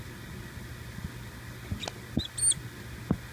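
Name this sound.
mouse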